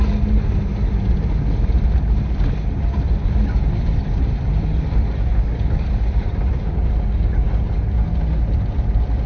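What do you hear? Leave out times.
Inside the cab of a Mitsubishi Triton pickup on the move: steady low engine and tyre rumble with no gear changes or stops.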